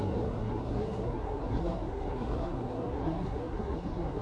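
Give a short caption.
KiHa 40 diesel railcar under way, its engine and wheels on the rails making a steady running noise.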